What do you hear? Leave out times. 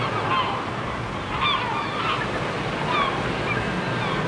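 A flock of waterbirds calling: many short, overlapping calls over a steady background hiss.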